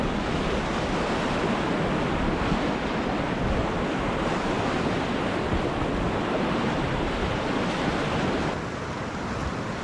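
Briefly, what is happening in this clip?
Whitewater rapids rushing loudly around a kayak in a steady, even roar of moving water.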